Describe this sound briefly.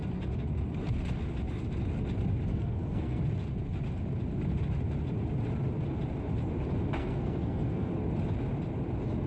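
Cabin noise of an Airbus A340-300 with its four CFM56 engines, touching down and decelerating on the runway with ground spoilers raised: a heavy, steady rumble.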